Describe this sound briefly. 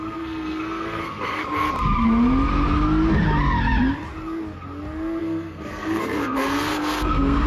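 BMW E36 coupe drift car sliding with its engine revving high and falling back again and again, tyres skidding on asphalt.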